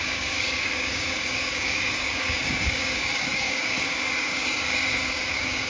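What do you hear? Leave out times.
Woodworking machinery running steadily.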